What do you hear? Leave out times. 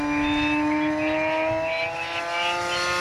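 Electric motor and propeller of an Explorer Big Flap F5J electric glider running under power: a steady pitched buzz.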